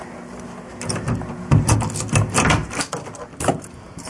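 A wooden door's metal lever handle and latch clicking and rattling as the door is unlocked and opened, a quick run of sharp clicks and knocks.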